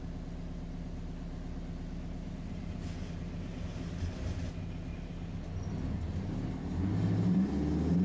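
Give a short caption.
Straight-piped 8V71 Detroit Diesel, a two-stroke V8, heard from inside the cab.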